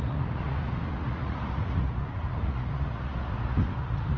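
A vehicle engine running steadily nearby, a low hum that steps slightly lower in pitch about three and a half seconds in.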